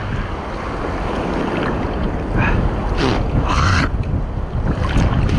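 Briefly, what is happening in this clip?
Gulf surf washing and breaking around a wader, with wind buffeting the microphone.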